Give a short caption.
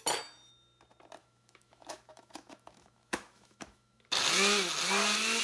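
Dry Hot Cheetos clattering and crunching as they are stirred with a utensil in a glass blender jar, in scattered irregular clicks.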